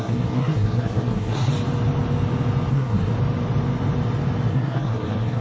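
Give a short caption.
NJ Transit ALP-46A electric locomotive standing close by, running with a steady low drone from its cooling blowers.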